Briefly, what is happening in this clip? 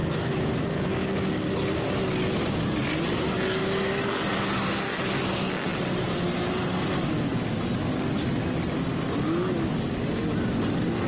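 ATV and side-by-side engines revving hard while churning through mud.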